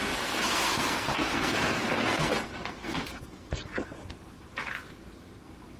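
Delivery packaging rustling and being rummaged through for about three seconds as groceries are unpacked, then a few light knocks and rustles as a cardboard box of spaghetti is handled.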